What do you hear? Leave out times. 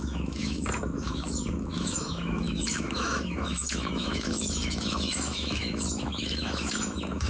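Close-up eating sounds: wet chewing and small sticky clicks of a mouth and fingers working through curry and rice, over a steady low hum.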